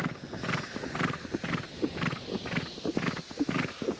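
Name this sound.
horse hooves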